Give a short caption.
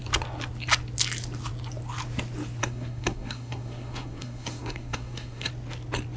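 Close-miked chewing of a crunchy protein cookie: many small crisp crunches, with a few louder crunches now and then. A steady low hum runs underneath.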